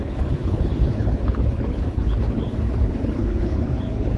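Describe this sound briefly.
Low rumble of wind and road noise from a moving car.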